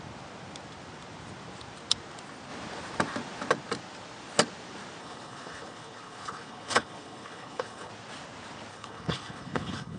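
Sharp plastic clicks and taps, about nine of them at uneven intervals, as the leaf blower's recoil starter pulley, wound with new rope, is handled and pressed into its plastic starter housing, with a rustle of handling near the end. A steady background hiss runs underneath.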